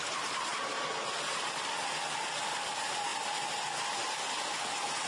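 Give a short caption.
Loud, steady noise of running industrial machinery, with a whining tone that shifts in pitch now and then.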